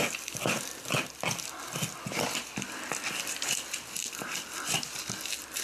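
Knife cutting and peeling meat and membrane away from a deer's rib cage: a run of short, wet crackling tears, about two a second.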